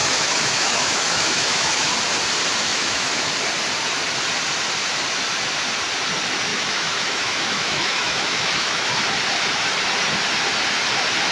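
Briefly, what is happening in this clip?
Heavy tropical rain: a steady, dense hiss of a downpour falling on the yard, plants and roofs.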